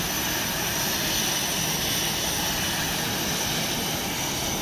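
Airliner engines running close by: a loud, steady noise with a faint high whine over it.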